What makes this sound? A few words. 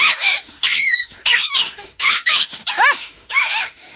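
dog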